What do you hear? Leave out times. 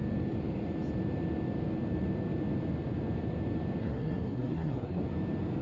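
Cabin noise inside an Airbus A320-family jet airliner in flight, heard from a window seat over the wing: an even, low rush of the turbofan engines and airflow.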